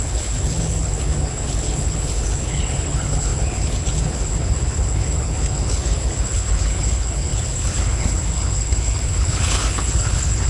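Forest ambience: a steady, high insect drone over a low rumble of wind on the microphone, with a few short crackles near the end.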